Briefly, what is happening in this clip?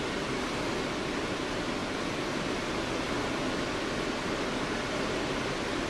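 An R160 subway car running through a tunnel, heard from inside the car: an even, steady rumble of wheels on rail and running gear.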